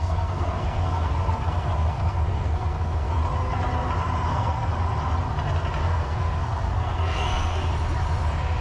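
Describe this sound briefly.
Mirage volcano eruption show: a deep, steady rumble.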